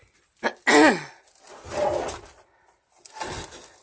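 A person's non-speech vocal sounds: a short groan that falls in pitch about a second in, after a brief click, then heavy breathy exhalations.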